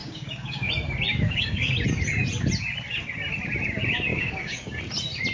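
Several caged green leafbirds (cucak hijau) singing at once: a dense, unbroken run of overlapping chirps and whistles.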